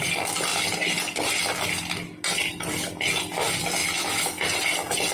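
Spatula scraping and stirring whole spices as they are lightly roasted in a hot pan, metal scraping against the pan in an uneven rhythm. The sound breaks off briefly about two seconds in.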